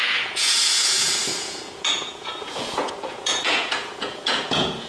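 SodaStream drink maker carbonating a bottle of water: a loud hiss of gas that stops about half a second in, then a second hiss that fades away over about a second and a half. After that come several plastic clicks and knocks as the bottle is twisted free of the machine.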